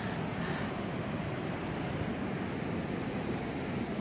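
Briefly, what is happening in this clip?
River rapids and a small waterfall rushing over rock ledges: a steady, even rush of water.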